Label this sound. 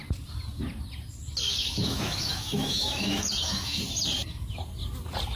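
chicken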